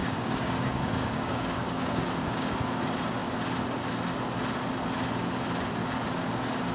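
Steady low mechanical hum, with one sharp knock about a third of half a second in.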